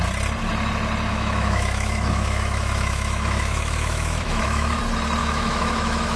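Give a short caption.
Swaraj 744 FE tractor's three-cylinder diesel engine running while stuck in deep mud.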